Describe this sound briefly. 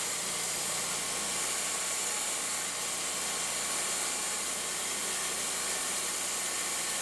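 Hydraulic portable sawmill's engine running steadily and powering the hydraulics while the log loader lifts a log onto the mill bed.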